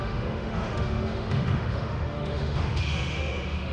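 Basketballs bouncing on a hardwood gym floor, with short high sneaker squeaks from players moving on the court, echoing in a large gym.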